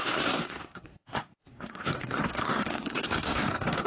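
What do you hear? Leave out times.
Clear plastic packaging bags crinkling and tearing as they are handled and opened, in short bursts that stop abruptly.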